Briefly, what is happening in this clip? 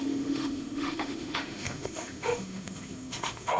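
A pack of dogs eating rice from plastic bowls: irregular wet smacking, chewing and lapping sounds, with short clicks from many mouths at once.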